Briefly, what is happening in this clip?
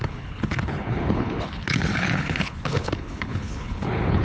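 Aggressive inline skates rolling over concrete pavement and grinding with a crunch along a rough concrete ledge, with many sharp clacks as the skates jump onto and land off the ledge over several runs.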